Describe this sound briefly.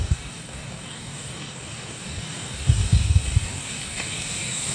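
Insects droning in the surrounding vegetation.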